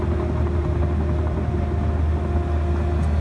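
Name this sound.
bulldozer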